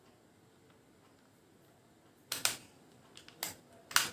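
Several short plastic clicks and knocks as a 12V cordless drill's plastic body is handled, in the second half; the motor is not running.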